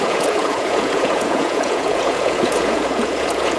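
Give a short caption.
A river flowing, a steady rushing and trickling of water, with a few small clicks now and then.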